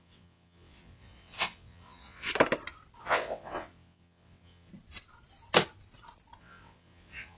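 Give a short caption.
Plastic sleeve pages and tissue interleaves of a portfolio display book being handled and turned: scattered, faint crisp crackles and rustles with short quiet gaps.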